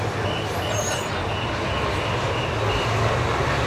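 Steady location background noise: a low hum under an even hiss, with no clear single event.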